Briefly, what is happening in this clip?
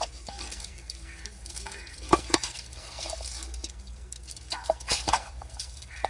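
Hands working raw chicken pieces in an aluminium pot, with scattered sharp knocks and clinks against the metal.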